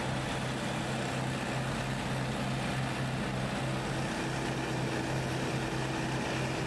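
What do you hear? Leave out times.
Diesel engines of asphalt-paving machinery running steadily under load: a constant low engine drone.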